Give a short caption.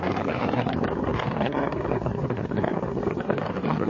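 Steady, loud rush of air past an unpowered glider in flight.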